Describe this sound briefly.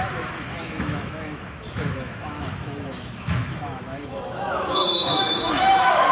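Basketball game play on a hardwood gym court: the ball bouncing as it is dribbled, with shouting and chatter from players and spectators.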